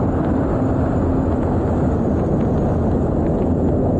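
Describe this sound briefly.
Unlimited hydroplane's Lycoming T55 turbine engine running at racing speed, heard from a camera on the boat's deck: a loud, steady rush of engine, wind and water noise with a thin, wavering high whine.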